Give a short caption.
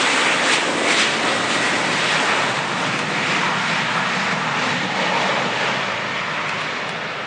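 An Airbus A318-121's two Pratt & Whitney PW6000 turbofans running at takeoff thrust as the jet rolls down the runway and lifts off.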